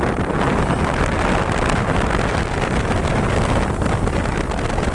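Wind buffeting a phone's microphone outdoors: a loud, steady, rough rumble of noise, strongest in the low end.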